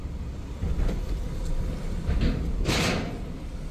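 Delivery van's engine and road rumble as it drives slowly, with a short hissing rush about three seconds in.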